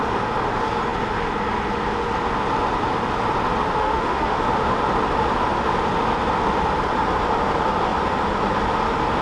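Steady engine and road noise inside the cabin of a 1999 Land Rover Discovery 2, its TD5 five-cylinder turbodiesel pulling along at a constant speed with the faulty automatic gearbox holding fourth gear.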